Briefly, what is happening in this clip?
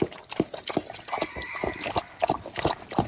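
Wild boar eating wet feed from a metal bowl: fast, continuous chomping and slurping.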